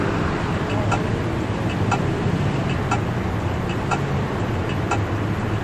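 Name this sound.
crossing signal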